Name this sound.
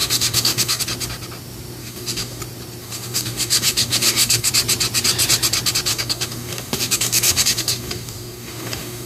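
scribbling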